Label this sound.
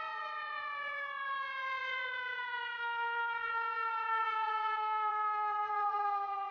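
siren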